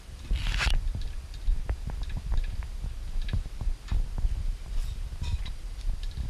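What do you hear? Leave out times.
Scattered light clicks and knocks over a low rumble.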